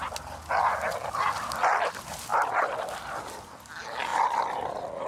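A Jagdterrier and a pit bull fighting: barking and snarling in short loud bursts, about six of them.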